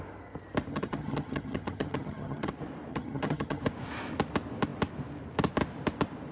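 Aerial fireworks display: a rapid, irregular string of dozens of sharp bangs from shells bursting overhead, with a short spell of hiss about halfway through.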